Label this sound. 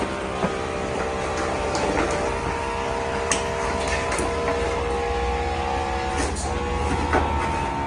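exosuit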